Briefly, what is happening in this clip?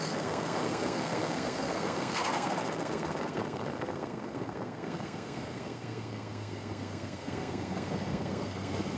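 Ford Sierra RS Cosworth race car's turbocharged four-cylinder engine running hard at racing speed, loud in the stripped-out cabin together with road and wind noise, with a few short sharp cracks along the way.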